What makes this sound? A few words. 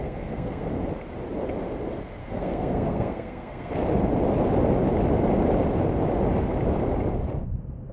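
wind noise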